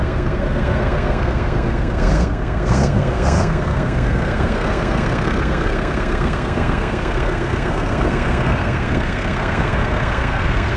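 1961 Fordson Super Major's 3.6-litre four-cylinder diesel engine idling steadily. About two seconds in, three short hisses come in quick succession.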